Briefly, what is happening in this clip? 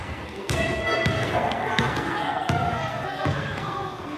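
Indistinct voices echoing in a gymnasium, with irregular low thuds on the wooden floor.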